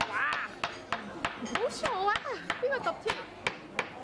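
A metal spoon banged over and over on a table by a toddler: sharp, irregular knocks, several a second.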